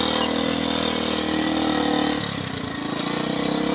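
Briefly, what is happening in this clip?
Agricultural three-wheeler truck's engine pulling steadily in its extra-low three-stage reduction gear as the loaded truck climbs a rise.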